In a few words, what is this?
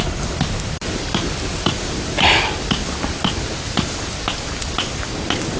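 clicks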